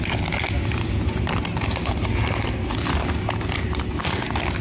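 Crinkling and light clicking as new steering-cylinder parts and their plastic packaging are handled, with one sharper click about four seconds in.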